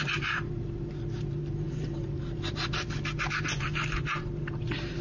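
Knife slicing small tomatoes on a plastic cutting board: faint scraping taps of the blade against the board, in a cluster at the start and another past the middle.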